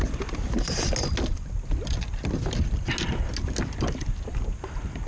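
Wind rumbling on the microphone and water sloshing around a kayak hull, with scattered light knocks and clacks from the kayak and its gear as it draws up beside another kayak.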